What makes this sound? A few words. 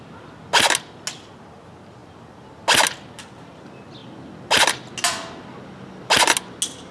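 airsoft rifle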